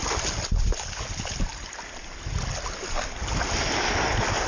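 Shallow sea water washing and sloshing, with small waves breaking in the surf, and wind on the microphone. A few low thumps stand out, the loudest about a second in and near the end.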